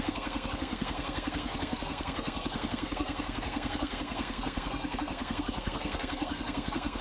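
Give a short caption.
Belt-driven circular sawmill with its stationary engine running steadily.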